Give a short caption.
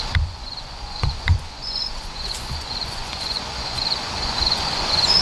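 Crickets chirping in a steady, rhythmic pulse.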